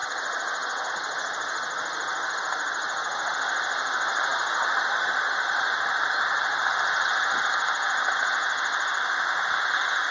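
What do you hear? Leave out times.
Steady, even hiss of outdoor background noise with no distinct events, slowly growing louder.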